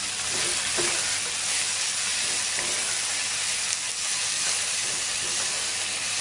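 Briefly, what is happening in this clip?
Sliced onions frying in hot oil in an aluminium pressure cooker: a steady sizzle, with a wooden spatula stirring and now and then clicking against the pan.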